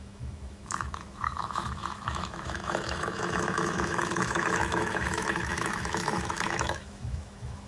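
Water poured in a thin stream into a glass mug of drink powder, filling it. The pour starts about half a second in and stops abruptly about six and a half seconds in.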